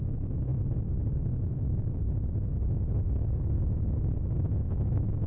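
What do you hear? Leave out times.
Loud, steady low rumble with a constant deep hum underneath, unchanging throughout.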